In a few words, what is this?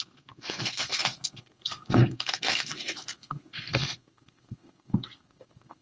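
card pack wrapper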